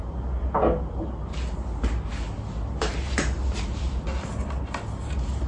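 Soft clicks and light knocks of small objects being handled on a wooden counter, the loudest a short knock with a brief ring about half a second in, over a low steady hum.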